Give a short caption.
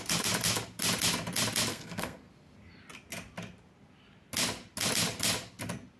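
Litton Royal 203 manual portable typewriter being typed on in quick runs of keystrokes, the typebars clacking against the platen, with short pauses between runs.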